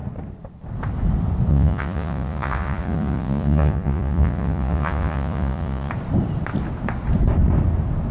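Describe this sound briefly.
Aerial fireworks shells bursting, an irregular string of bangs and sharp pops over a low rumble.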